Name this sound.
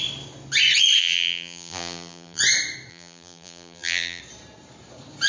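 cockatiel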